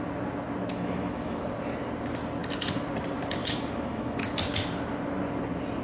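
Scattered clicks of a computer keyboard and mouse: a single click about half a second in, then a quick run of several between about two and four and a half seconds in, over a steady low hum.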